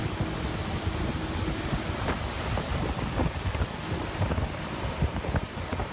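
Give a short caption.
Motorboat running at speed while towing a tube: a steady engine drone under loud rushing wind on the microphone and the churn of the wake.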